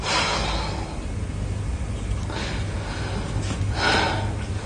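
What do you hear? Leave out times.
A woman breathing heavily and audibly in distress.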